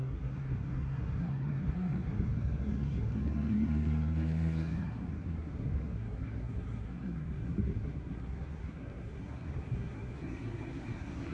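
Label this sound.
electric train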